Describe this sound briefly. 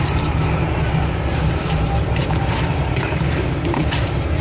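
Hands squeezing and mixing a moist mix of chopped leaves and grated coconut in a plastic bowl, giving soft scattered crackles and squishes, over a steady low rumble.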